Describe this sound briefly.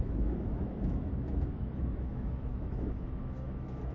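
Keikyu 2100-series electric train running at speed, heard from inside the car: steady rumble of wheels on rails.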